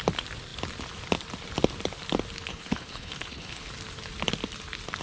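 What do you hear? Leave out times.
Steady rain falling on a puddle and wet fallen leaves.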